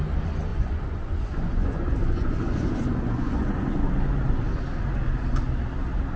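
A steady low rumble of road traffic, with no distinct events.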